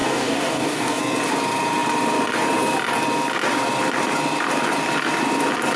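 Dual-shaft shredder running steadily, its steel cutter blades turning against a rugby ball. From about two seconds in, a scatter of sharp ticks, several a second, as the teeth catch on the ball's surface.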